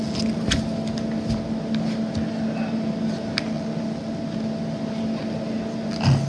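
A steady low room hum with a few sharp clicks, and a short cluster of clicks and soft knocks near the end.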